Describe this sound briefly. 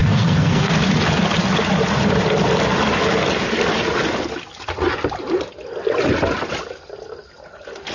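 Water poured from a plastic basin into plastic containers, including a watering can.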